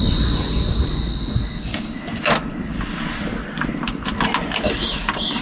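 A single sharp click about two seconds in, then a few fainter ticks. Before the click, a steady high whine fades out.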